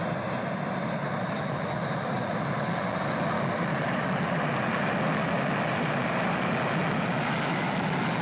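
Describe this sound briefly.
Twin rear-mounted jet engines of an airliner running up to takeoff power, blasting the beach behind it.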